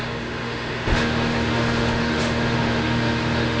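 A steady low mechanical hum from a running motor, which steps up slightly after a faint click about a second in.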